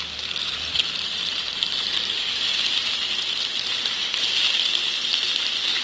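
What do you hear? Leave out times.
Egg tofu sizzling steadily as it shallow-fries in hot oil in a frying pan, with a few light clicks of a utensil against the pan as the slices are pulled apart.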